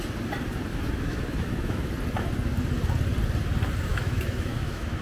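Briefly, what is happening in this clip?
Street traffic.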